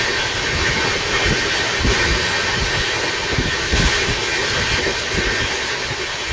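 Two trains passing each other on adjacent tracks, heard through an open carriage window: a loud rush of air and wheel noise with scattered low knocks from the wheels on rail joints. The rush fades near the end as the passing train clears.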